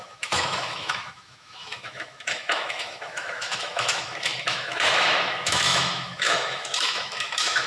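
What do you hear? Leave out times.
Screwdriver and hands working inside a stereo amplifier's metal chassis: scattered clicks, scrapes and clattering as screws are taken out and the main circuit board is lifted free.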